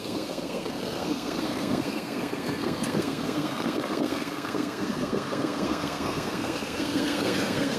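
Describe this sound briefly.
Steady road noise of riding along a paved road: wind on the microphone and tyre rumble, with a low steady hum.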